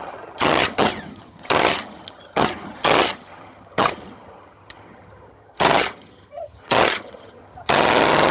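MAC-10/M11-type submachine gun firing on full auto: a string of short bursts, each a fraction of a second, then a longer burst of about a second near the end.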